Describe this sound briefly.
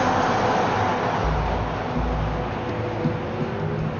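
Boeing 777-300ER's twin GE90 turbofans on final approach, the roar growing louder as the jet comes in low overhead.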